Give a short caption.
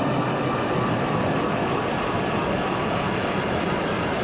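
ION electric ice auger drilling through ice, its motor running at a steady pitch over the grinding of the bit.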